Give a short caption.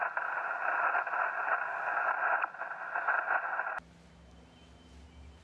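Radio receiver static.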